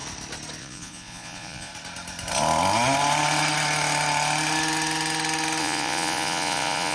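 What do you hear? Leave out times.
Gas string trimmer engine running at idle.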